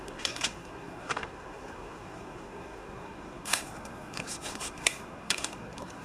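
Hands handling a collectible action figure and its hard plastic parts: scattered small clicks and taps, a few in the first seconds and busier after about four seconds. A faint steady hum runs underneath.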